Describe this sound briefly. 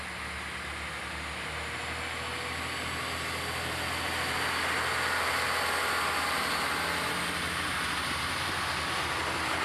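A steady background hum.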